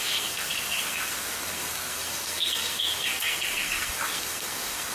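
A small bird singing a quick run of notes that falls in pitch, heard twice about three seconds apart, over faint outdoor background. A single sharp click sounds about three seconds in.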